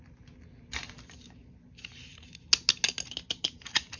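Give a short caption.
Toy play-food pieces being cut apart with a plastic toy knife: the velcro joins rip apart with a rasping tear.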